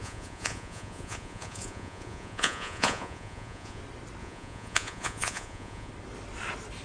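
Scattered light clicks and brief scrapes of small parts being handled: the IR LED ring board being lifted out of a dome CCTV camera's metal housing.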